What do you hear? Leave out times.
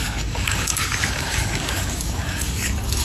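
Black plastic bin bag crinkling and rustling in irregular bursts as dry leaves and twigs are stuffed into it, after a quieter stretch of light scratching as gloved hands gather the debris off the soil.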